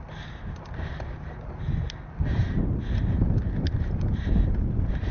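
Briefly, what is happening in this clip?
Hardtail mountain bike riding up a dirt trail: a low rumble of wind on the handlebar-mounted microphone mixed with tyres rolling over dirt, with scattered small clicks and rattles from the bike.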